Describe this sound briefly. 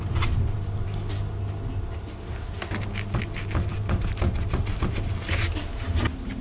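Twisted metal wire being bent and crimped by hand and with pliers around a handle's end: scattered light clicks and scrapes.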